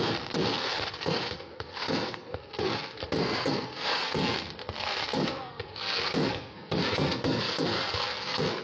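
Aerial fireworks bursting in a rapid barrage, sharp bangs about twice a second over a continuous hiss from the burning and falling stars.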